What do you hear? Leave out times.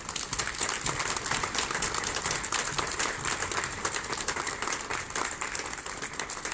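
Audience applauding.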